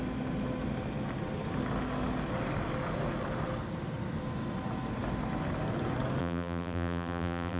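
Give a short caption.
Kubota SVL compact track loader's diesel engine running steadily as the machine drives on its rubber tracks.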